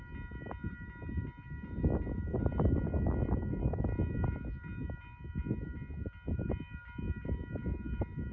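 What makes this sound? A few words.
train horn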